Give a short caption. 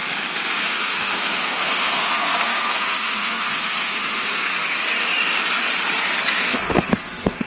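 Several battery-powered Plarail toy trains running on plastic track: a steady whirring and rattling of small motors and wheels that swells when a train passes close by.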